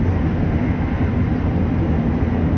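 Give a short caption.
JR Kyushu 813 series electric train running along the line, heard from inside the front car: a steady rumble of wheels on rails.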